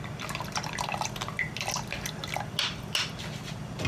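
Metal spoon scraping and tapping in a plastic strainer as red chile sauce is pressed through it, with sauce dripping into the pot below. Scattered short clicks and taps throughout, two sharper taps close together about three seconds in.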